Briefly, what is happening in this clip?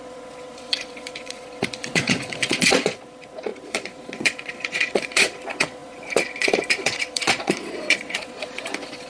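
Plastic clicks and clacks of a 22-inch Dark of the Moon Ultimate Optimus Prime action figure being handled and transformed: its parts and joints snap and click at irregular intervals.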